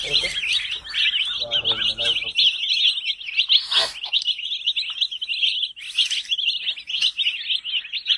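A group of baby chicken chicks peeping without pause, many high, short chirps overlapping. A single sharp tap about four seconds in.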